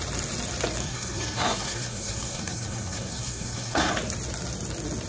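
Hot oil and chicken fat sizzling steadily in a 15-inch cast iron skillet as chicken pieces are lifted out, with a few sharp clinks of metal tongs against the pan, the loudest about four seconds in.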